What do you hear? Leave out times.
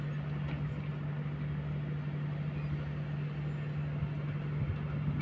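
Diesel engines of Kobelco crawler excavators running steadily with a constant low drone while the bucket digs into gravel and soil, with a few short knocks of rock.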